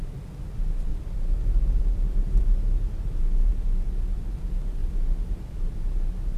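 Low, steady rumble of a car driving along city streets, growing louder about half a second in.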